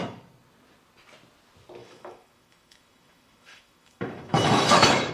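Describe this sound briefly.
Steel bar stock being handled on an angle-iron frame.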